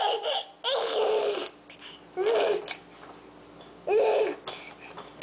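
Baby babbling in short, high-pitched bursts of vocalising, about five of them over a few seconds.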